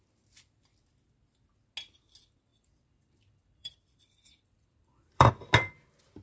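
Cutlery clinking against a small plate: a few scattered light clinks, some with a brief ring, then two louder knocks about five seconds in.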